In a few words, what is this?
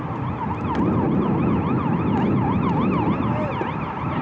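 siren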